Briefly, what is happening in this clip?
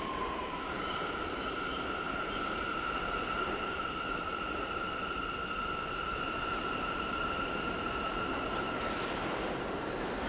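New York City subway G train arriving in the station.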